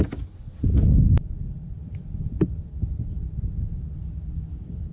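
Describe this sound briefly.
Wind buffeting the microphone and water lapping against a boat's hull, a low uneven rumble throughout.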